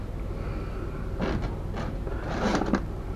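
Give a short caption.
Light scratchy rustling from hands handling seasoning over baking paper.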